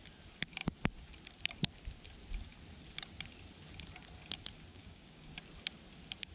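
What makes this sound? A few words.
tapping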